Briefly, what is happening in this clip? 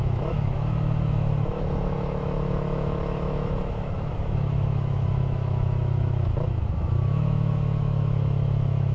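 Yamaha MT-03 with a full aftermarket exhaust under way, its engine note rising and falling as the throttle is eased and rolled on through the bends, with a few brief dips in revs.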